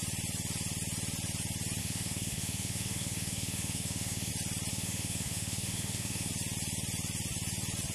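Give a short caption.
Engine-driven water pump running steadily while it drains the pond, its motor drone mixed with a continuous hissing rush of water.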